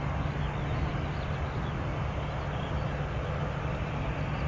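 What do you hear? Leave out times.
Boeing 737 taxiing with its twin turbofan engines at idle: a steady rushing hum.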